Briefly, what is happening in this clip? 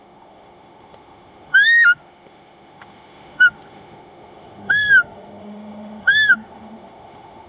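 Roe deer fiep call, the high squeak that draws a roe buck in the rut.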